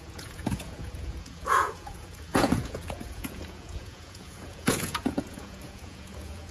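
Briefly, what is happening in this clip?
Axe splitting firewood rounds.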